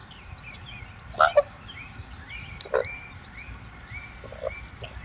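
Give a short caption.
Common ravens calling back and forth while feeding.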